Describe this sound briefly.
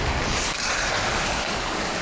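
Hockey skate blades scraping and carving across the ice in a steady hiss.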